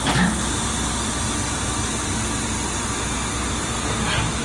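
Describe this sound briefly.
Kitamura CNC vertical machining center running with a steady hiss.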